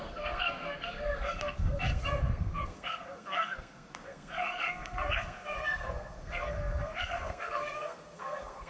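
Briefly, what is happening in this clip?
A pack of beagles baying in an overlapping chorus, the sound of hounds running a rabbit's track.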